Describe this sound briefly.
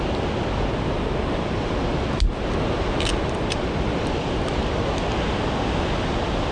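Steady rush of mountain stream water.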